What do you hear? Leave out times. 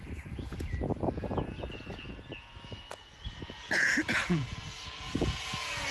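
Electric RC airplane's 2216 brushless motor and 10x7 propeller whining as it flies past overhead.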